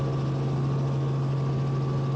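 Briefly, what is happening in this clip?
Steady drone of a light helicopter's engine and rotors heard from inside the cabin in flight: a loud low hum with a few steady higher tones above it.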